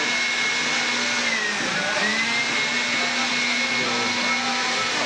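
A small electric appliance motor running steadily with a high whine; its pitch dips briefly about two seconds in and comes back up.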